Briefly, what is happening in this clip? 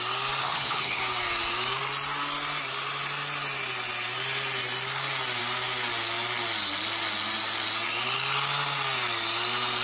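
Corded angle grinder running a screw-on rust-removal attachment, grinding surface rust off the steel of a Dana 60 front axle and tie rod. The motor's pitch sags and recovers over and over as the attachment is pressed onto the metal and eased off.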